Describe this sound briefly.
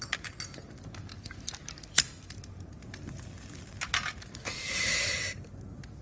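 Cutlery clinking and scraping on china plates and cups during a meal: scattered sharp clinks, a few with a short ring.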